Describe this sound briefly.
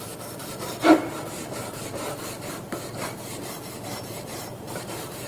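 Wire brush scrubbing a freshly welded steel lap joint to clear slag and spatter off a flux-cored weld.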